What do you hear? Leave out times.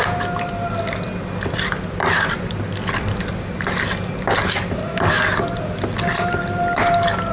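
Steel spoon stirring chicken pieces through a thick yogurt marinade in a stainless steel bowl: wet squelching with irregular clinks and scrapes of metal on metal.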